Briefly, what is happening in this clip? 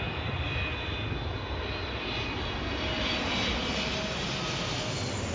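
Qatar Airways twin-engine wide-body jet airliner on final approach with landing gear down, passing low overhead.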